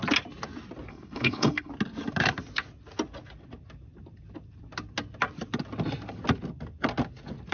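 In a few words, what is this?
hand tools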